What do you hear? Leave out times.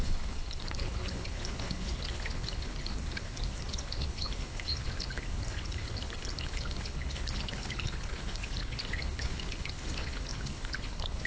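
Shallow stream running over pebbles, a steady trickle with many small plinks of water.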